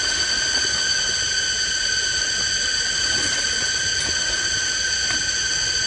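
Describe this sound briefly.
Steady, high insect drone, even and unbroken, with a few faint clicks and snaps.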